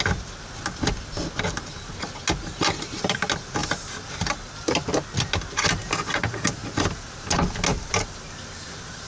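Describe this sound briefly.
Irregular plastic and metal clicks and knocks of a paint-can opener hook being worked against a Smart ForTwo's broken tailgate latch from behind, to release the tailgate.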